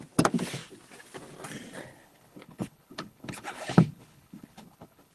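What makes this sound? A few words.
boat handling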